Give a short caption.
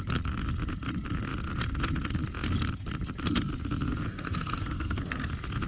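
Mountain bike with knobby Maxxis Ardent tyres riding over a dry dirt trail, heard from a handlebar-mounted camera: a steady low rumble of rolling and wind on the microphone, with frequent rattles and clicks as the bike runs over bumps.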